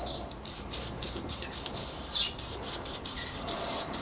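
Soft swishes and fine bristle ticks of a paintbrush laying enamel paint onto a steam engine crankcase, with a few short high chirps over a faint low hum.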